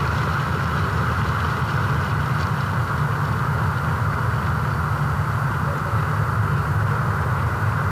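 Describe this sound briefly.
Steady low hum with a hiss of background noise, even throughout and without distinct hoofbeats or voices.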